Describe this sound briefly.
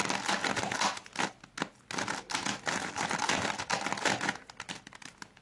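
Plastic 3x3 Rubik's cube being turned fast by hand.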